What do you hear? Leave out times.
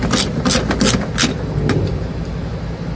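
Small socket ratchet clicking as it is worked back and forth, tightening a nut down on a terminal post.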